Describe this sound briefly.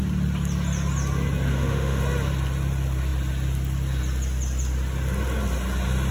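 Lada Niva engine running under throttle at steady revs.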